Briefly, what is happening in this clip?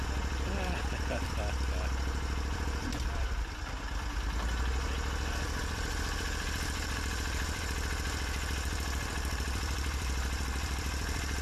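An eight-wheeled amphibious ATV's engine running steadily at idle, a low drone throughout, just after being started.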